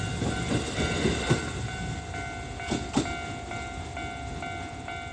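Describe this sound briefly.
Kintetsu 1233-series and 8400-series electric train passing close by, with a few sharp wheel knocks, while a level-crossing alarm rings steadily.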